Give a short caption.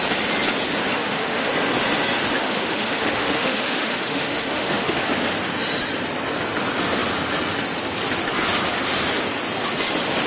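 Double-stack container train's well cars rolling past at close range: a steady, loud rumble of wheels on rail with repeated clicking over the rail joints.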